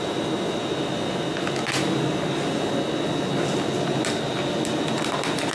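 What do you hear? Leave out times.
Clear plastic blister pack being handled, with a few scattered light clicks and crinkles as the clamshell is tapped and tilted, over a steady faint hiss.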